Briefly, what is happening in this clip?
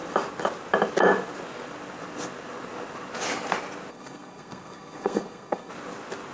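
Wooden rolling pin rolling out dough on a granite countertop: irregular sharp knocks and clacks as the pin is set down and strikes the stone, a few of them much louder than the rest.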